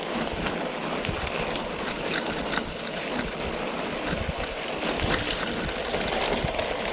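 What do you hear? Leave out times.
Steady rushing wind noise on the microphone of a mountain bike's action camera while riding.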